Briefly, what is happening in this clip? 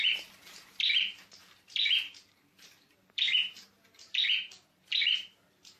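A small songbird singing at close range.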